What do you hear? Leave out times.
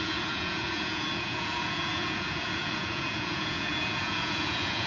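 Coal train of hopper wagons behind an electric locomotive rolling past.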